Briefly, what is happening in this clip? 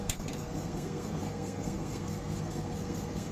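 CO2 laser engraver running while it engraves a wooden tag.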